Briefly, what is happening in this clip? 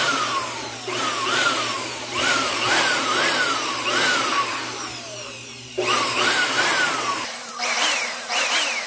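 Handheld electric blower blowing dust out of an open amplifier chassis.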